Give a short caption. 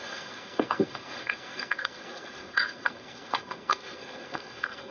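Sharp clicks and clinks of needle-nose pliers and hard, painted parts knocking together as a two-piece cylindrical cover is worked and fitted onto an electric motor housing.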